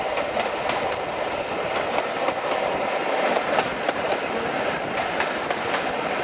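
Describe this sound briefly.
Steam-hauled passenger train running along the line, heard from the carriage window.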